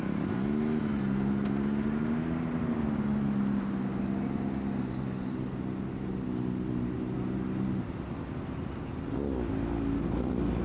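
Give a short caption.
Sport motorcycle engines idling and revving in road traffic, with pitch rises and wavers as throttles are blipped.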